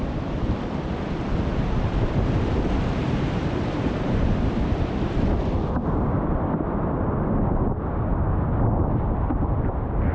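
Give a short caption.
Whitewater rapids rushing and crashing around a kayak running a steep drop, a loud, steady hiss of water.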